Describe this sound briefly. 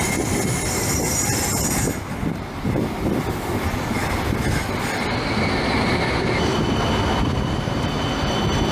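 CAF Urbos low-floor trams running past at close range: a steady rolling rumble from wheels on rail, with high steady whines and some wheel squeal above it. The sound changes abruptly a few times as one passing gives way to another.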